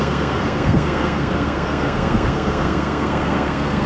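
Motor scooter riding along a rough road: a steady engine hum under road and wind noise, with a brief knock about half a second in.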